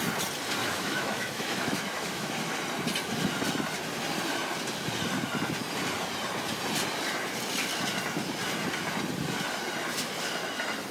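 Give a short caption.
Diesel-hauled container freight train passing close by: a loud, continuous rumble of wagons with rapid clicking of wheels over the rail joints.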